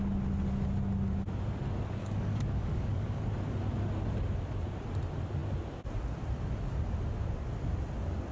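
Rushing, churning river water and wind on the microphone from a boat in turbulent tailwater. A steady motor hum sounds over it for the first second and a half, then stops.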